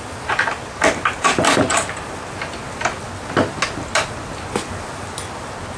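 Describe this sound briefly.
Rugged Buddy folding steel sawhorse leg being fitted into its steel mounting bracket.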